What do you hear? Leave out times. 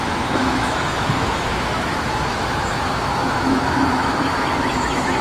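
Open-air rural ambience.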